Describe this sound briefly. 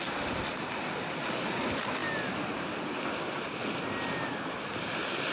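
Sea waves washing against the rocks at the foot of a cliff: a steady wash of surf, with a few short clicks.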